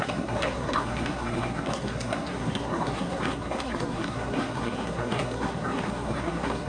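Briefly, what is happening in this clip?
Steady trickling and dripping of aquarium water, with many small ticks, over a low even hum.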